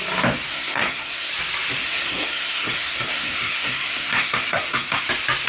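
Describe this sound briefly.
Chicken frying in a pan, a steady sizzle throughout. Three short runs of light clicks and knocks sound over it.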